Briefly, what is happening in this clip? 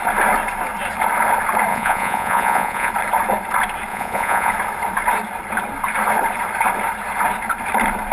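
Water rushing and splashing along the hull of a 505 racing dinghy sailing fast through chop, heard from on board, with wind buffeting the microphone.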